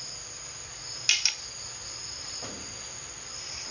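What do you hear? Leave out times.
Insects, likely crickets, chirring steadily.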